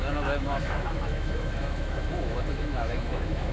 Fuengirola, España - Llega el primer barco con sardinas / First boat arrives with the sardines
Llega el primer barco con sardinas y los subasteros discuten sobre el precio y la cantidad / First boat arrives with the sardines and people discussing about the price and quantity
Fuengirola, Spain, 18 July 2012